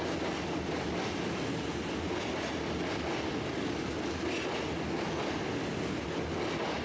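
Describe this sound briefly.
Hankyu 5100 series electric train pulling away.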